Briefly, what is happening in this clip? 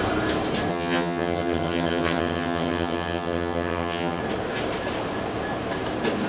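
Steel-wheeled engineering-train wagons rolling past, a steady rumble with a thin high metallic squeal from the running gear and scattered clicks and clunks from the wheels over the rails.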